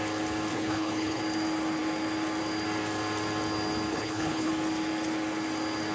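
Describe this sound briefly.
Hoover WindTunnel upright vacuum cleaner running on carpet.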